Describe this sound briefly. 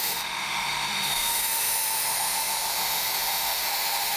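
Wire wheel on an electric bench motor spinning steadily while the rusty steel head of a pickaxe is pressed against it: a continuous motor hum under a harsh scratching hiss as the bristles strip the rust. The high scratching drops out briefly several times.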